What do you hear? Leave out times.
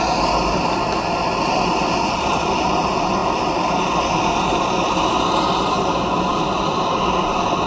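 A brush scrubbing aluminium sheet in quick strokes.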